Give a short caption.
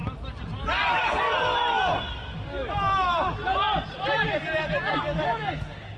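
Voices calling out across a football pitch during play, unclear and at a distance.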